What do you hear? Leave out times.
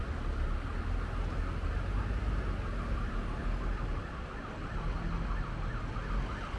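Street noise dominated by the low, steady rumble of heavy diesel engines running.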